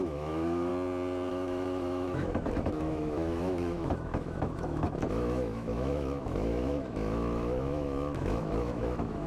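Motorcycle engine pulling at low revs on a muddy dirt track, steady at first with a brief dip in pitch. From about two and a half seconds in, the throttle opens and closes over and over, so the engine note keeps rising and falling.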